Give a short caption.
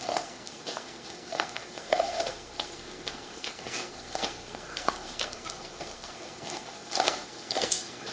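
An Airedale terrier gnawing on a corn cob.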